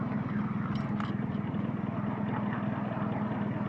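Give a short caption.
Small petrol engine of a petrol-hydraulic miniature railway locomotive running at a steady pitch, with a few sharp clicks.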